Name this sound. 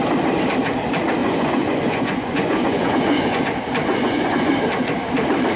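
electric train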